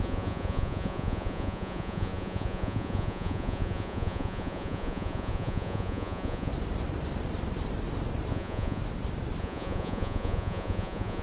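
Steady low rumble and hiss, with faint, short high-pitched chirps repeating several times a second.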